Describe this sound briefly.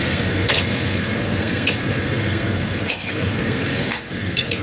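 Shredded chicken and bones sautéing in a large stainless steel pot, with a steady sizzle. A metal spoon stirs them and clinks against the pot about half a dozen times.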